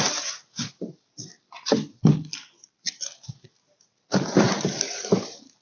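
Bubble wrap and plastic film rustling and crinkling in irregular bursts as they are pulled off a polycarbonate window panel. The loudest crackles come twice, close together, near the middle.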